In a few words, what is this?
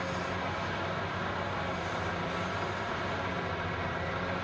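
excavator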